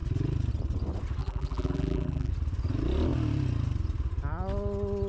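Motorcycle engine running at low speed, its revs rising and falling as it rolls along. Near the end a man's voice holds one long sung note over it.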